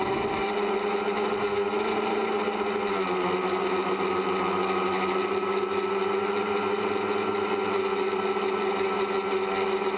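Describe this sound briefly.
A tricopter's electric motors and propellers buzzing steadily, heard from its onboard camera.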